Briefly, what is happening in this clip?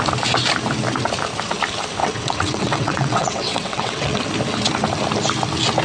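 Salmon-head tom yum broth boiling in a stainless steel pot: a steady bubbling made of many small, quick pops.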